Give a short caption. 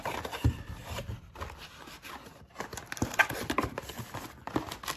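Plastic shrink-wrap crinkling and a cardboard trading-card box being torn and pried open by hand, in irregular crackles, rustles and scrapes.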